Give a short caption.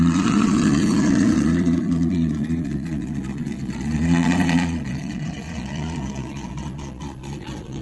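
Chevrolet Camaro engine revved hard through its quad exhaust about half a dozen times, each rev climbing and falling back.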